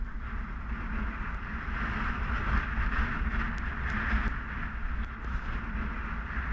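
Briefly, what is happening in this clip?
Steady wind rush and road rumble picked up by a camera riding along on a road bicycle.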